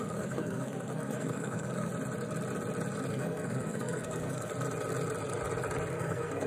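Drill press motor running with a steady hum while holes are drilled in wooden struts.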